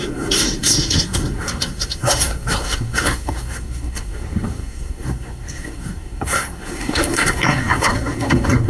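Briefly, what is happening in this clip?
Nuts and bolts being handled at a diesel heater's metal mounting plate.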